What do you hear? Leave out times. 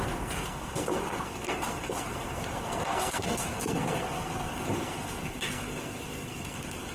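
Water dripping through a hole in a ceiling, heard as a faint steady buzz that sounds electrical.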